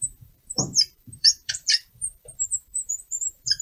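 Marker squeaking on a glass lightboard as it writes, in many short, high-pitched strokes.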